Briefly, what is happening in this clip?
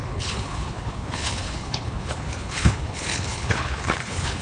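Bacon rashers and burger patties sizzling on a wire rack over charcoal, with irregular spits and crackles of fat, over a low rumble of wind on the microphone.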